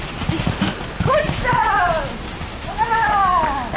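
Hoofbeats of a pony cantering on a sand arena, with an animal giving two drawn-out calls, each about a second long, rising and then falling in pitch.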